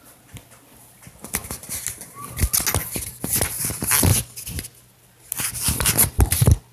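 Rapid knocks and thuds in two busy bursts, one from about one and a half to five seconds in and another around six seconds, with a couple more near the end, over a low steady hum. It is recorded as upstairs neighbors stomping overhead.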